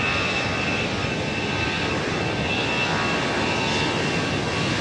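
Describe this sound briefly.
Jet airliner engines.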